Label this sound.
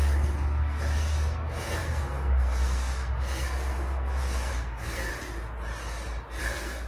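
breathing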